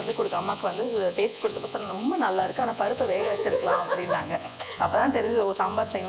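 Chopped onions sizzling as they fry in oil in a pan, under a louder pitched sound that rises and falls throughout.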